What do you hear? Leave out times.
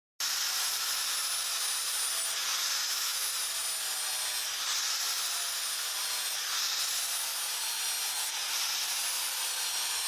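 Angle grinder with a flap disc grinding a steel sword blade, its motor whine wavering up and down as the disc is pressed onto the metal.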